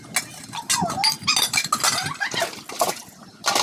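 Stainless steel dishes and cups clinking and clattering against each other as they are handled, rinsed and stacked. Short wavering animal calls sound in the background.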